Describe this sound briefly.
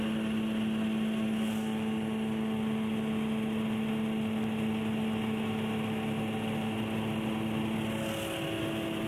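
Otter floatplane's engine and propeller running at takeoff power, heard from inside the cabin.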